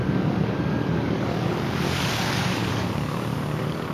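Small sea waves lapping in shallow water at the shore, with wind rumbling on the microphone; a louder wash of water about two seconds in.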